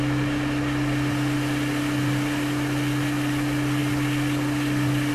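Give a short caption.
Ambient guitar drone played live.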